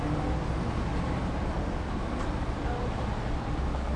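Street traffic: a steady low rumble of vehicles on the road.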